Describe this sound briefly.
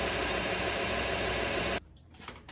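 Bandsaw running as it cuts a bamboo bow-backing strip.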